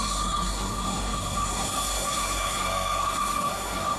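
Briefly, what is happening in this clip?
South Western Railway diesel multiple unit moving along the platform, engine rumbling under a steady high whine.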